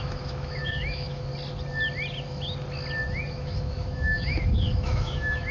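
Bush ambience: a bird repeats a short two-part call about once a second, a flat note followed by a rising-and-falling one, over a steady high insect buzz. A short low burst of noise comes about four and a half seconds in.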